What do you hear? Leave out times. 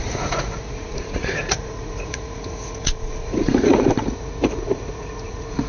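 Handling noise from an ice-fishing rod and reel being worked while a whitefish is hooked on light line.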